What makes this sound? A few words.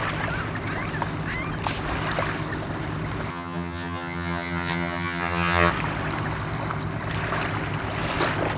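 waves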